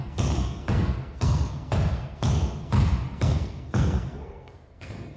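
Tap shoes striking a hard dance floor in a steady rhythm, about two sharp taps a second, growing fainter after about four seconds.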